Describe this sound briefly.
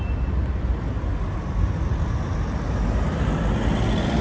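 Road traffic with a steady low rumble.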